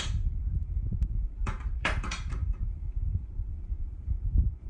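Stainless-steel sink tap parts clinking and scraping as the handle is worked back onto the tap body. There is one short scrape just after the start, then a quick cluster of several about two seconds in, over a low steady rumble.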